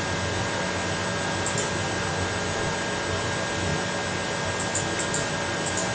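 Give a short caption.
Steady electrical hum over a faint even hiss, with a few faint clicks.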